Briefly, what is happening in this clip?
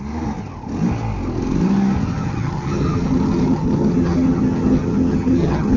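A motor vehicle engine running.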